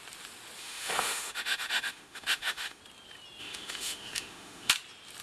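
Rustling in dry brush and soil, then a series of sharp chopping knocks of a blade into a wooden stick, with one loudest crisp knock near the end.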